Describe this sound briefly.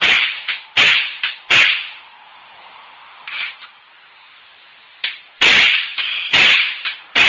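Electric sparks snapping from a homemade high-voltage plasma spark ("water spark plug") circuit.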